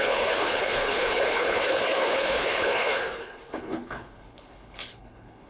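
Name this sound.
hair dryer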